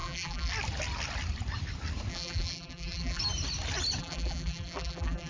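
Several birds calling in short, scattered squawks and chirps over a steady low rumble.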